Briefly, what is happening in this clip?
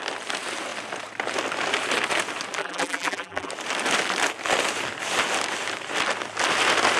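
Potting mix pouring out of a plastic bag into a fabric pot.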